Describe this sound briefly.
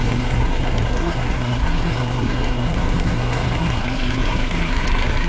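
Case mini digger's diesel engine idling steadily.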